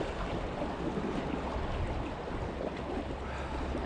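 Steady noise of wind on the microphone and sea wash, with a constant low rumble.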